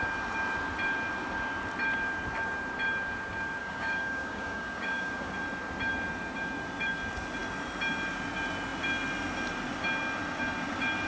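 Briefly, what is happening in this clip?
Railway level-crossing warning bell ringing: a steady tone struck over and over at an even pace, signalling that a train is approaching.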